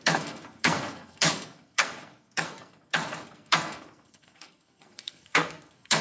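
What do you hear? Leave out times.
Hammer driving nails through a corrugated galvanized iron sheet into its wooden frame.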